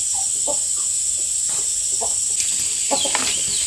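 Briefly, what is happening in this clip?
Chickens clucking over a steady high drone of insects.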